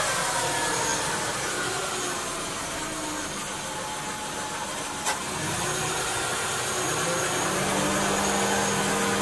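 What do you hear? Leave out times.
Subaru Baja's flat-four engine idling with the A/C running, the compressor cycling on a partial 12-ounce refrigerant charge.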